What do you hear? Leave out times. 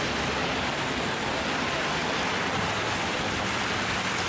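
Steady rain falling on an umbrella held just overhead, a continuous even hiss, mixed with the swish of car tyres on the wet road.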